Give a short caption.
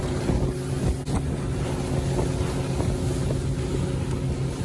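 Motorboat running at speed through choppy sea: a steady engine drone under the rush of water and spray along the hull, with wind buffeting the microphone.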